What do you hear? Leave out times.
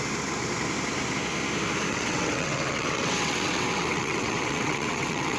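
Kubota KAR90 rice combine harvester running steadily, its engine and threshing machinery making a continuous hum, with rice grain pouring from its unloading auger.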